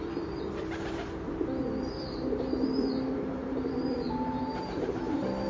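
Dove cooing in low, drawn-out notes, with small birds chirping high and briefly about once a second behind it.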